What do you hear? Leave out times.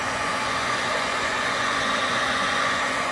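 Heat gun running on its high setting: a steady rush of blown air over a constant low motor hum.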